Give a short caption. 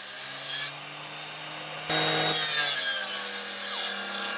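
Table saw cutting old railway-sleeper hardwood in several passes, with short breaks between cuts.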